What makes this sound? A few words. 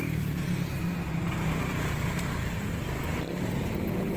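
motorcycle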